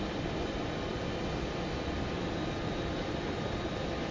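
Steady low rumble in the cockpit of a Boeing 747-400 with its four engines at idle, a faint steady high whine above it.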